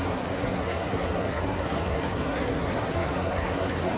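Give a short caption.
CFR 060-DA (Electroputere LDE 2100) diesel-electric locomotive moving along the station track towards the listener on a shunting move. Its twelve-cylinder Sulzer diesel engine runs steadily under the clatter of wheels over the rail joints, growing louder as it comes close.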